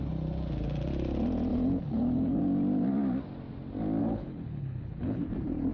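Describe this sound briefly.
Yamaha YZ dirt bike engine heard from the rider's helmet.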